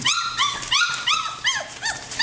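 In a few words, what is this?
puppy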